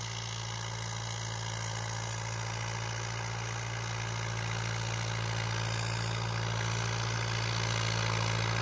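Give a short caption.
Steyr 8073 tractor's diesel engine running steadily under load while pulling a plow through the soil, growing steadily louder as it comes closer.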